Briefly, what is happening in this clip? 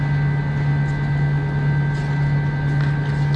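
Steady low machine hum, unchanging throughout, with a few faint high steady tones above it and scattered light clicks.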